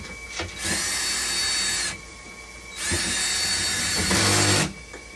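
Cordless drill/driver running in two bursts, about a second and then nearly two seconds long, driving screws into the front panel of a dialysis machine; a lower tone joins near the end of the second run. A few small clicks come before the first run.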